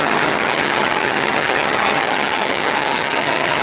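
Steady city street noise, mostly a hum of traffic, with a faint thin tone drawn out for a couple of seconds midway.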